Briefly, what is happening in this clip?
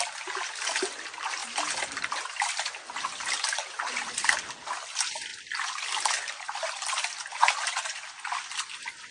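Rice being washed by hand in a metal bowl of water: the grains are rubbed and swished, with splashing, dripping and trickling as the cloudy rinse water is tipped off into the basin.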